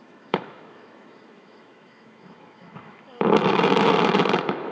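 Aerial fireworks shells bursting: a single sharp bang about half a second in, then a louder, denser burst of noise about three and a half seconds in that lasts about a second and tails off.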